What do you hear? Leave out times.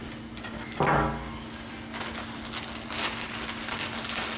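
Plastic packaging bag crinkling and rustling as it is handled and worked open by hand, with a few sharper crackles and clicks.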